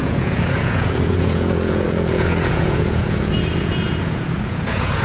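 A motor vehicle's engine passing: a low, even hum that swells to its loudest about two seconds in, then fades.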